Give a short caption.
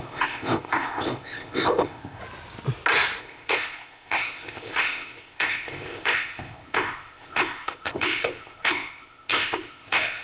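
Hand tool striking timber over and over.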